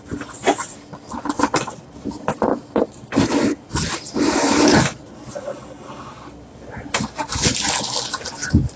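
A cardboard box opened by hand: short scrapes, knocks and rustles from the flaps and lid, then rustling plastic as the wrapped jersey inside is handled, with a longer rustle about four and a half seconds in.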